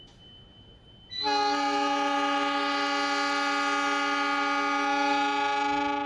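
Diesel locomotive's air horn sounding one long, loud blast of several tones together, lasting about five seconds. It starts abruptly and fades out near the end. It is the train's signal that it is about to depart the station.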